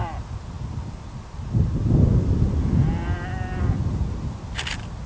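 Cattle mooing twice: one call ending just at the start and another long call about two and a half seconds in, over low wind rumble on the microphone. There is a short sharp rustle near the end.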